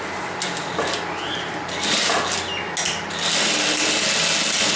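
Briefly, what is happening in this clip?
Fabric being shifted into place with a few soft clicks and rustles.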